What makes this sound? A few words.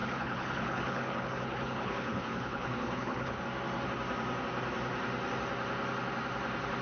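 boat engine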